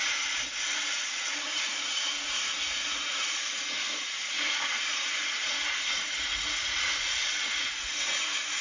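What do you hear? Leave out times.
Handheld plasma cutter cutting through a steel trailer tow hitch: a loud, steady hiss of the arc and air jet.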